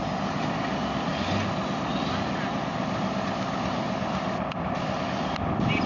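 Caterpillar 215 hydraulic excavator's diesel engine running steadily while it works its boom.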